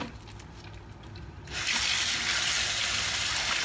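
Kitchen tap water running steadily into a bowl of frozen prawns being rinsed in the sink; the flow starts about two seconds in.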